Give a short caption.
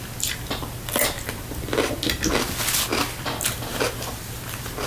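A person eating, heard close up.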